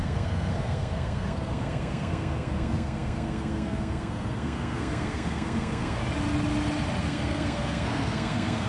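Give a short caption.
Diesel engine of a compact earthmoving machine running steadily while working, its pitch shifting a little now and then.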